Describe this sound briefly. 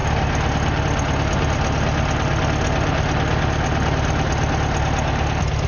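Air-cooled flat-four engine of a 1967 Volkswagen Beetle idling steadily.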